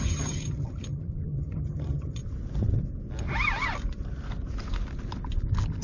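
Spinning reel being cranked under load from a hooked fish on a bent rod, its turning handle giving a run of small mechanical clicks and creaks over a steady low rumble.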